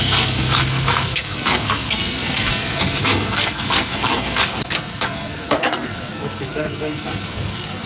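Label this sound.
wok stirring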